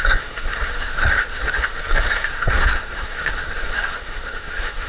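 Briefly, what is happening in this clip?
Mountain bike rattling and clattering as it is ridden down a rocky dirt trail, with frequent irregular knocks and thumps as the wheels and frame hit stones.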